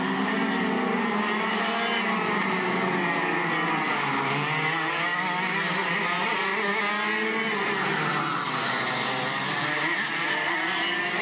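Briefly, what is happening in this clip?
Several go-kart engines racing around a track, their pitch rising and falling again and again as the karts accelerate and slow through the corners. The engines overlap throughout.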